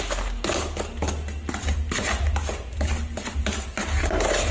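Wooden spoon stirring runny chocolate icing in a plastic bowl, with irregular wet scraping strokes against the bowl over a low steady hum.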